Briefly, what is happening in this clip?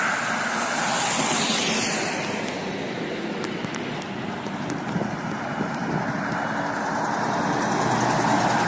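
Highway traffic passing close by.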